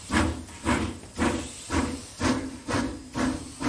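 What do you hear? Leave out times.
Steam locomotive chuffing as it pulls away with a train.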